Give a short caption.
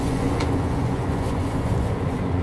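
Steady engine and road noise inside a moving tour coach.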